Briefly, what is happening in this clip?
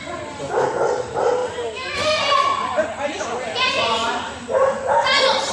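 Shetland sheepdog barking repeatedly while running an agility course, mixed with people's voices and a laugh, echoing in a large hall.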